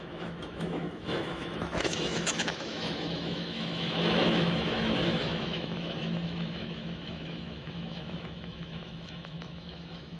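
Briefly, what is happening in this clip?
Storm-force wind gusting hard.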